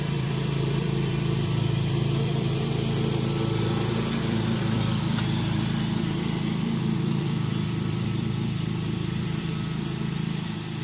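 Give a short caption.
Walk-behind lawn mower engine running steadily while cutting grass.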